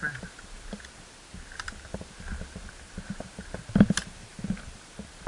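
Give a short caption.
Footsteps crunching on dry dirt and brush at a walking pace, with scattered knocks and rustles.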